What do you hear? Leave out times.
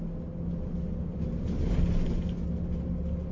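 Bus engine and road noise heard from inside the cabin while driving.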